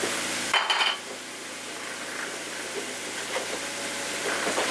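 Bullet-casing cleaner (case tumbler) running on the floor, a steady noisy hum. Over it, juicer parts are handled on the counter, with a short clatter of knocks about a second in and a few lighter knocks near the end.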